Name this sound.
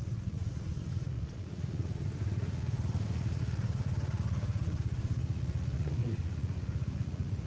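engine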